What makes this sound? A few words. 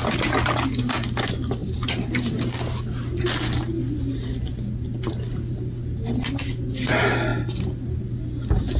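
plastic bottle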